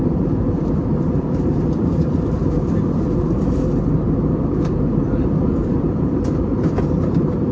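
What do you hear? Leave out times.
Steady cabin noise inside an Airbus A320neo in flight: the drone of its Pratt & Whitney PW1100G geared turbofan engines blended with the rush of air past the fuselage, with a faint steady hum.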